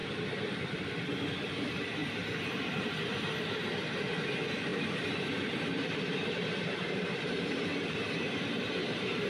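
PKP Intercity passenger coaches running past, a steady loud noise of wheels on rails; the last coach goes by near the end.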